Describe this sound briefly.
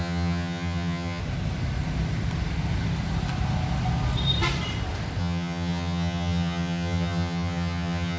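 A steady low rumble with no clear pitched source.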